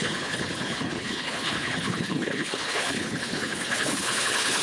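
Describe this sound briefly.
NGG16 Garratt steam locomotive NG.87 approaching and passing with its train, steam and hiss growing louder as it draws near.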